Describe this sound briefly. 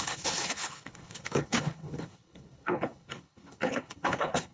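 Clear plastic fridge-organizer bins and an egg tray being handled and set on a countertop as produce is laid in: many sharp plastic clicks, taps and clatters.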